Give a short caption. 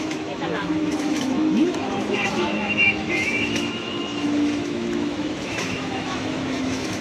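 Busy street market ambience: passers-by's voices over a steady hum of street noise.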